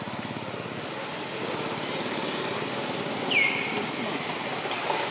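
Steady outdoor background noise with one short, high squeak a little under three and a half seconds in that drops in pitch and then levels off.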